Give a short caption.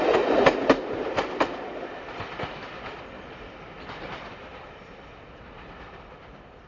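Class 31 diesel locomotive passing with its train.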